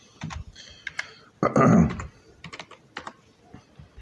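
Irregular keystrokes on a computer keyboard as a web address is typed, with a brief louder sound about two seconds in.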